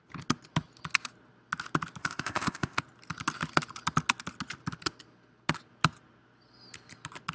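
Typing on a computer keyboard: quick runs of keystrokes in bursts, with short pauses between commands, and two separate key presses a little after the middle.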